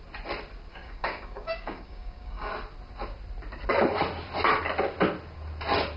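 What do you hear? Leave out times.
Hand-tool woodworking: a draw knife shaving a wooden shingle on a shaving horse, an irregular series of short scraping strokes and knocks.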